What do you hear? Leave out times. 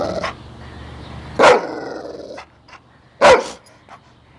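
A black-and-tan dog barking.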